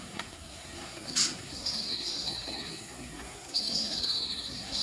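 High-pitched insect trill, heard twice: once for about a second starting near two seconds in, then again from just before four seconds on. A short sharp click comes just before the first trill.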